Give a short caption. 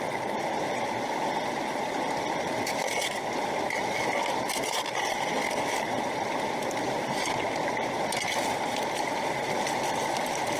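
Mountain river rushing steadily.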